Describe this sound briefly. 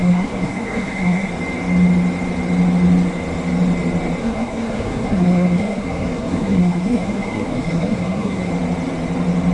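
A steady low mechanical hum, like an idling engine or running machinery, with a faint high whine above it.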